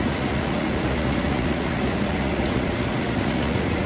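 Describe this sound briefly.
Steady fan-like whirr with a low hum underneath, and a few faint ticks scattered through it.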